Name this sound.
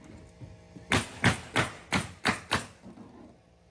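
nail gun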